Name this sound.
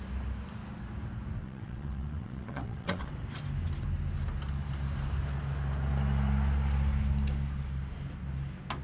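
vehicle engine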